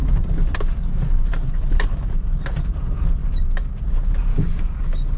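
2007 Chevy Silverado 1500 pickup driving slowly over a rough dirt trail, heard from inside the cab: a steady low rumble of engine and tyres, with irregular knocks and rattles as the truck bounces over bumps.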